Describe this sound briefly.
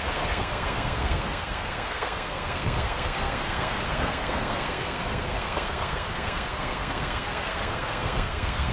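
Strong wind buffeting the microphone over the steady rush of water and spray from a Tornado catamaran's hulls at speed.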